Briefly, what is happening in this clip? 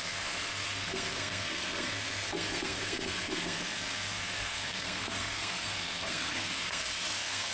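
Hot oil and ground turmeric and chili powder sizzling steadily in a black iron karahi.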